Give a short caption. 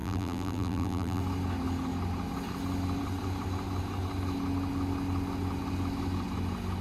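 Doosan DX300 excavator's diesel engine running steadily under load while digging and swinging, its note stepping up and down a little as the hydraulics work.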